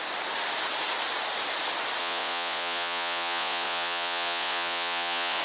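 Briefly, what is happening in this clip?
Rough sea waves breaking and washing onto a shingle beach, a steady rushing noise mixed with wind buffeting the microphone.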